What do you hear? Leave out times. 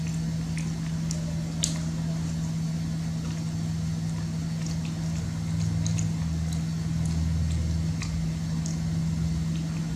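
Baby monkey handling a leaf-wrapped sweet and eating it: faint scattered clicks and rustles of leaf and chewing over a steady low hum.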